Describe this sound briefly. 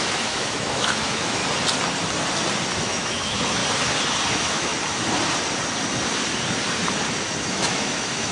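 Steady rushing noise, even and unbroken.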